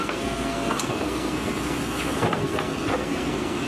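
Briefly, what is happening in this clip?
Mahindra Earthmaster backhoe loader's diesel engine running steadily under load as the backhoe arm digs soil, with a whine that comes and goes and a few short clanks.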